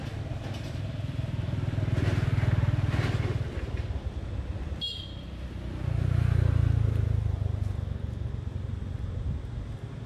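Motor vehicle engines going past, a low rumble that swells twice and fades. About halfway there is a brief high squeak.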